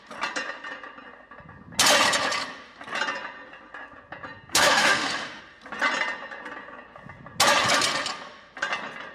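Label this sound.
barbell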